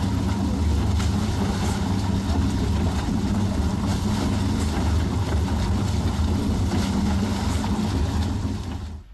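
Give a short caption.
A car running steadily with a low engine hum under a constant noise.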